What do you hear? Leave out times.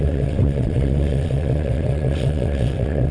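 Boat engine running with a steady, even drone.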